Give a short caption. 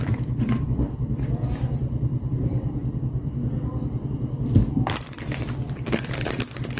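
Plastic packaging crinkling and rustling in irregular crackles as raw sausages are handled and squeezed out of a plastic bag, over a steady low hum.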